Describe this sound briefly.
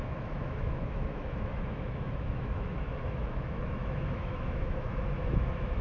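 Steady city street ambience: a low rumble of distant traffic with a faint steady hum running through it.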